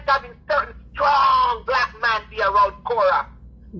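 Speech only: a woman talking in quick phrases.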